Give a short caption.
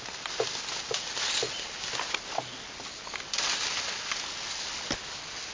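Leaves and branches rustling as they are pushed and handled, with scattered sharp snaps and cracks of twigs.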